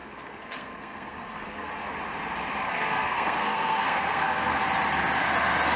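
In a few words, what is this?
train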